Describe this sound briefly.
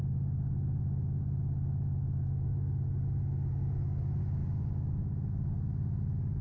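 Vehicle cruising at highway speed: a steady low engine drone over tyre and road noise.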